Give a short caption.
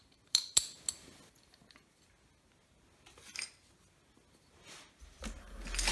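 Scattered light metallic clicks and clinks from handling a tumble dryer's idler pulley on its metal bracket.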